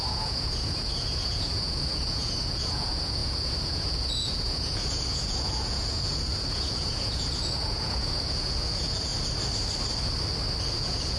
Rainforest - Ferns Grotto (Kauai, Hawaii)
Recorded: February 2022
Location: Ferns Grotto, Kauai, Hawaii
Content: Sounds of Hawaiian rainforest
ambiance, bird, birds, birdsong, ferns-grotto, field-recording, forest, grotto, hawaii, hawaiian, kauai, nature, rainforest, tropical